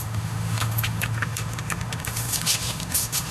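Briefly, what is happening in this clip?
Pug crunching and chewing shaved snow-cone ice off a plastic spoon: a run of short, sharp crunches and clicks over a steady low hum.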